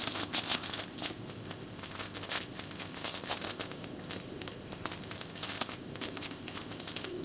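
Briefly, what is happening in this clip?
Plastic wrapper of a miniature Snickers bar crinkling in many short crackles as it is handled, untwisted and pulled open.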